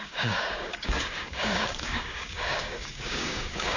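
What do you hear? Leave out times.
Mountain bike clattering and knocking over rocks and roots on a rough dirt trail descent, with irregular sharp jolts.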